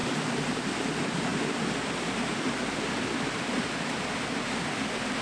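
Rushing water of a clear mountain creek running over rapids: a steady, even rush that holds unchanged throughout.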